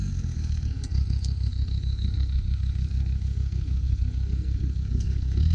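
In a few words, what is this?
diesel engine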